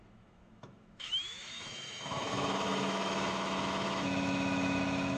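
Cordless drill running through a 90-degree right-angle drill attachment: after a few small clicks it spins up with a rising whine about a second in, runs steadily for about four seconds with its tone changing partway, then stops. The bit is super dull and isn't cutting.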